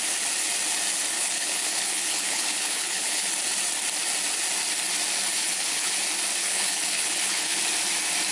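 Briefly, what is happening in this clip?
Countertop blender motor running steadily at high speed, its blades grinding dry roasted yellow split peas into a coarse flour, with the hiss of the dry pieces churning in the jar.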